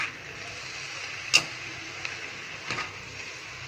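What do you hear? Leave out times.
Metal spoon scraping and knocking against a kadai while stirring and tossing fried rice.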